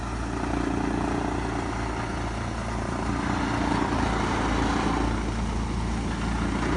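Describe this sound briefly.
Wheat thresher driven by a Kubota MU5501 tractor's diesel engine, running under load as bundles of wheat are fed into its drum.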